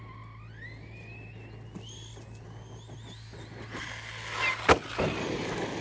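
Team Associated Rival MT8 RC monster truck's brushless electric motor, running on 6S, whining and climbing in pitch as the truck accelerates, then a rush of noise and a single sharp thump about four and a half seconds in, the loudest sound. The motor whine rises again near the end.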